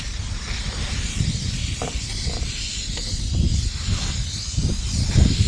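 Aerosol spray can hissing steadily as sealant is sprayed, with an uneven low rumble underneath.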